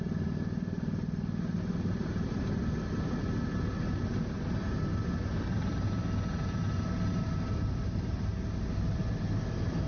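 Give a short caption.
Helicopter engine and rotor running steadily in flight, heard from inside the cabin: a loud low drone with a thin high whine over it.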